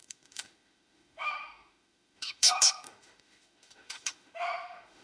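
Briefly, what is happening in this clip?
Border collie barking in a string of short, sharp barks.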